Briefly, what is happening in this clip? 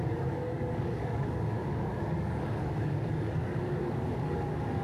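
A pack of TQ midget race cars running together around a speedway oval.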